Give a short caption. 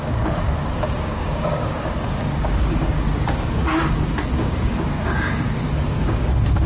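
Car's engine and tyres making a steady low rumble from inside the cabin on a rough, rocky dirt track, with scattered short knocks and rattles as the vehicle bumps over the rocks.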